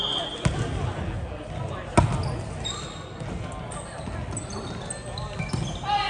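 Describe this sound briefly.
Volleyball rally in a gym: a handful of sharp smacks of hands and arms striking the ball.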